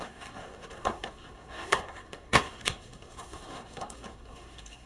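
A small cardboard box and a plastic tray being handled: several sharp taps and clicks, the loudest about two and a half seconds in, with light scraping and rustling of cardboard as the tray slides out.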